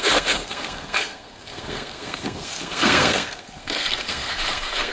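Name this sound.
snow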